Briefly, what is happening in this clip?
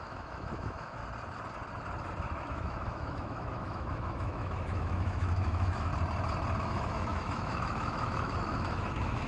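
IC Bus school bus engine idling steadily.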